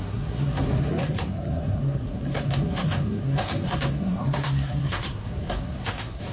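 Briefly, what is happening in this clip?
Cab of a Eurosprinter class 120 electric locomotive rolling slowly into a depot.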